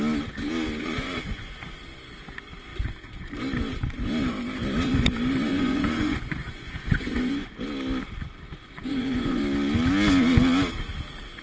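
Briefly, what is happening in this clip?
Dirt bike engine under way on a rough trail, its revs rising and falling over and over as the throttle is opened and closed. Short clattering knocks from the bike jolting over bumps run through it.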